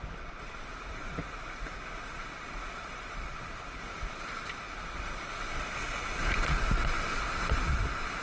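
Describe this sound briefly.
Whitewater rushing around an inflatable raft as it runs a rapid, heard from the raft's bow.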